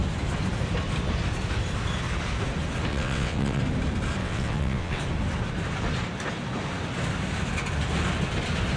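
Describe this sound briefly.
Freight cars of a slow-moving train rolling past: a steady rumble of steel wheels on the rails, with scattered clickety-clack clicks as the wheels pass.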